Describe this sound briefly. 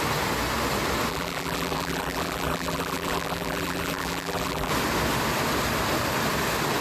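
Sausage slices sizzling in a pan on a gas-canister camp stove, a steady high hiss.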